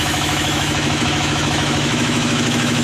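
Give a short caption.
Band sawmill's vertical band saw cutting lengthwise through a teak log: steady motor hum under the hiss of the blade in the wood.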